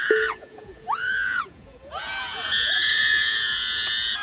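Men screaming with excitement on a thrill ride: two short yells, then a long, high, held scream from about two seconds in that stops just before the end.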